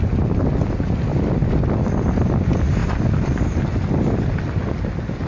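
Wind buffeting the microphone of a camera on a moving mountain bike, with a busy rattle of small clicks from the bike rolling over a leaf-covered dirt and gravel track.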